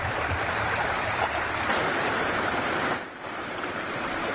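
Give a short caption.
Floodwater flowing across a road, a steady loud rushing noise.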